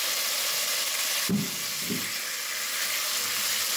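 Oil sizzling steadily in a pot as chunks of taro fry with chopped garlic. There is a sharp knock about one and a half seconds in, the loudest moment, then a lighter one just after, and the sizzle is a little quieter afterwards.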